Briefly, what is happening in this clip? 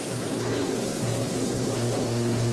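Compressed-air gravity-feed paint spray gun hissing steadily as it sprays a coat onto plastic rocker panel covers, over a steady low machinery hum.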